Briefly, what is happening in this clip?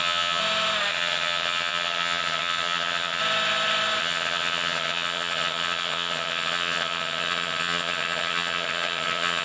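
Electric motor and propeller of a radio-controlled aircraft heard from its onboard camera: a steady whine of several tones over a hiss.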